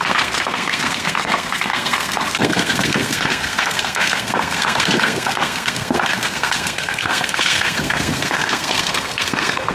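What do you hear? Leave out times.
Burning wooden garden sheds crackling and popping, with the hiss of a firefighter's hose jet playing on the flames.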